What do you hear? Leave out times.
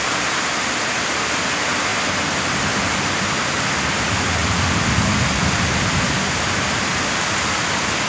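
Rain pouring steadily, a dense even hiss.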